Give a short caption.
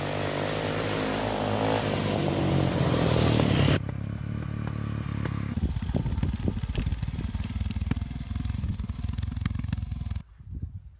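Trail motorcycle engine rising in pitch and getting louder as it accelerates.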